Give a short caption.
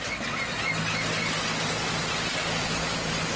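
Manx Electric Railway electric tram car running past: a steady low hum from its motors over the rumble of the wheels on the rails, with a few clanks.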